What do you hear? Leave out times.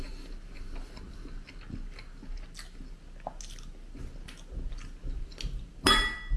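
A man eating with a metal fork from a bowl: chewing, with scattered clicks of the fork on the dish.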